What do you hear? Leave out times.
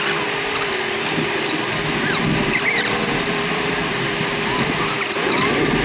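Fast-forwarded cabin audio of an off-road SUV driving over desert sand, sped up about eightfold into a steady hum with many short high squeaks, chirps and clicks.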